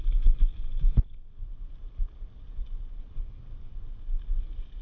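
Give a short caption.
Mountain bike rolling fast over dirt singletrack, heard from a handlebar camera: a steady rumble of wind on the microphone and tyre noise, broken by several sharp knocks and rattles as the bike hits bumps.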